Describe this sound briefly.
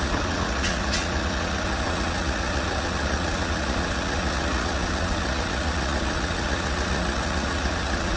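Touchless automatic car wash machine running: a steady mechanical noise with a low hum and an even hiss.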